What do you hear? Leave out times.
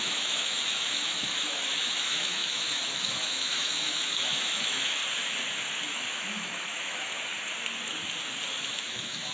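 Heavy tropical-storm rain pouring down in a steady hiss, with a few faint knocks.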